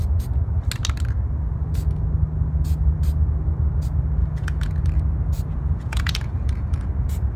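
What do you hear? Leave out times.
Aerosol spray-paint can being shaken.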